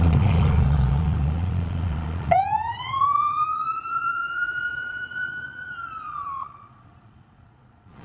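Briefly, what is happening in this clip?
Vehicle engines run throughout.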